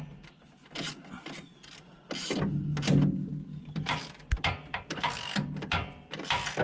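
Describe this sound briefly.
Ratchet clicking in short, irregular spurts.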